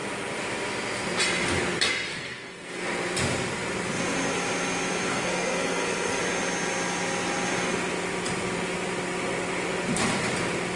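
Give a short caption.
Aluminium stretch-bending machine running: a steady machine hum, with occasional sharp clicks and clunks from its clamps and cylinders working.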